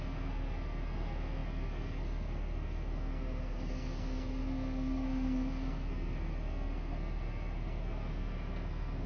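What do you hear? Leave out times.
Volvo EC950E crawler excavator working at a rock face, its heavy diesel engine running as a steady, continuous drone while the machine digs and swings.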